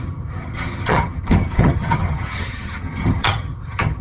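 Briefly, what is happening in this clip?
Laminate countertop knocking and scraping against wooden base cabinets as it is tilted and lowered into place.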